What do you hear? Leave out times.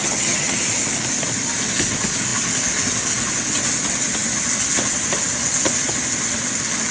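Miniature steam locomotive running along the track, heard from just behind the engine: wheels rolling on the rails under a steady hiss of steam.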